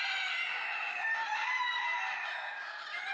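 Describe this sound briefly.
Many chickens calling at once: roosters crowing over one another and hens clucking, a dense overlapping chorus of show poultry with no break.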